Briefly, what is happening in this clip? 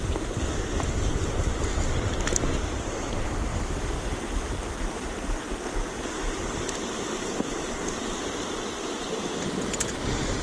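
Wind buffeting the microphone over the steady rush of a shallow river running through a riffle.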